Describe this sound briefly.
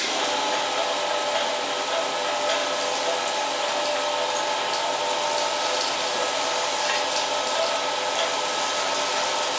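Pellet burner running with the flame turned up: a steady rushing of its blower fan and burning pellets.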